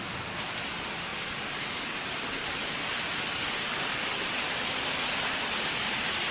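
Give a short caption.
Steady rushing noise, slowly growing louder.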